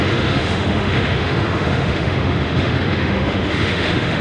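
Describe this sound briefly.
Train running on the track: wheels clattering on the rails, with some squeal from the wheels.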